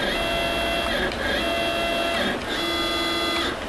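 CNC mill's stepper motors whining as the X axis is jogged at slow jog speed, in three separate moves of about a second each that start and stop. Each move holds a steady high whine with several overtones.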